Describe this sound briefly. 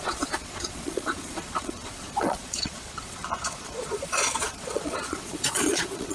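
Close-up chewing of cheesy curly fries, faint.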